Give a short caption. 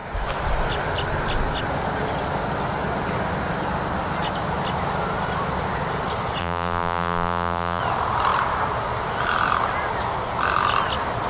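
Marsh ambience at a feeding flock of great egrets and ibises.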